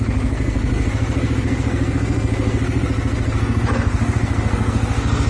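CFMOTO CForce 600 ATV's single-cylinder four-stroke engine idling steadily at about 1650 rpm, with a brief knock about four seconds in.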